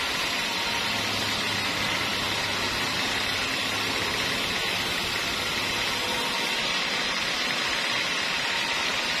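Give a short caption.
Band sawmill sawing lengthwise through a curved teak log: a steady, even cutting noise with a faint high tone.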